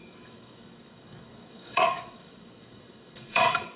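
Two sharp knocks of kitchenware set down on the counter, about a second and a half apart, each with a brief ring.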